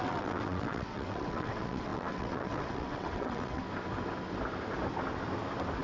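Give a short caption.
Range Rover L405 crawling over loose rock: tyres crunching and grinding on gravel and stones.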